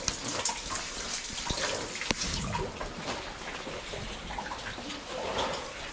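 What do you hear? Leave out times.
Water splashing irregularly, with scattered clicks and knocks.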